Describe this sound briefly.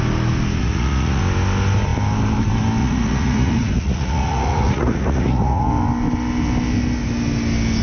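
Sport motorcycle engine pulling hard, its pitch rising and falling as the throttle opens and closes and the gears change through bends.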